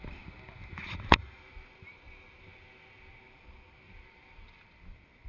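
Handling noise from a helmet-mounted camera being adjusted by hand, with one sharp knock on the camera body about one and a half seconds in. Around it are a low, uneven rumble on the microphone and a faint steady background hum.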